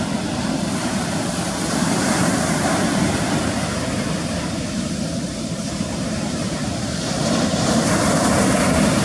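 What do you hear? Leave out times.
Small outboard motor on an outrigger fishing canoe running steadily under way, with surf breaking and washing around the hull.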